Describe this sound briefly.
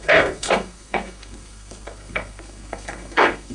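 Irregular clatter of clothes being pulled from a wooden wardrobe: hangers clinking on the rail and knocks against the wood. The knocks come unevenly, a dozen or so.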